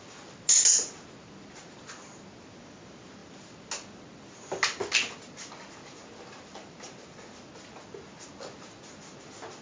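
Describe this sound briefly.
A border collie's claws tick lightly on a tiled floor as it moves at heel.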